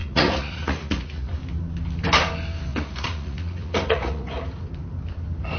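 Metal generator parts clanking and scraping as they are handled and fitted: several separate knocks and scrapes, some with a brief metallic ring, over a steady low hum.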